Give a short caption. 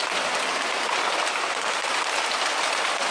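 Light rain falling on a small pond and its water plants: a steady patter with many separate drops ticking on the water and leaves.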